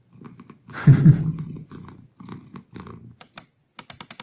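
A cat purring softly, with one louder, short burst about a second in. From about three and a half seconds, rapid sharp clicks of a Logitech MX Master 3 mouse button being pressed over and over.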